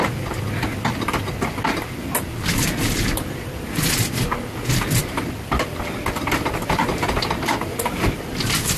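Paint roller spreading thinned drywall mud onto a wall as a roll-on texture: faint soft swishes with scattered irregular clicks, a sharper click about one and a half seconds in.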